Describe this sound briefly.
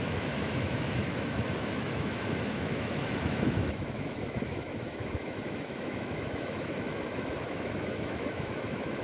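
Sea waves washing against the shore in a steady, continuous rush.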